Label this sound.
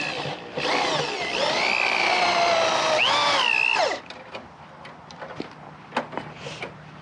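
drill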